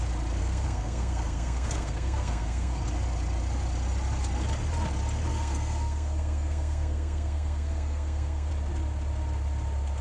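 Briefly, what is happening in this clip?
Model T Ford driving, its engine running steadily under a heavy low rumble of road and running noise, with a faint whine that drifts slowly in pitch.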